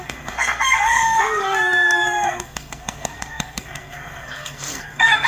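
A rooster crowing once, a long call held about two seconds that drops off at the end, with another crow starting near the end.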